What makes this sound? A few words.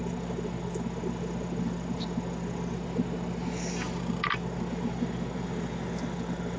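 room tone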